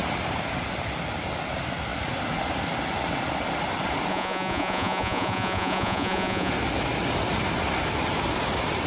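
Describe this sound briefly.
Rough sea surf.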